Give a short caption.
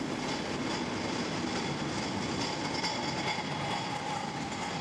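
Loaded steel wagons rolling through a station, wheels clattering over the rail joints.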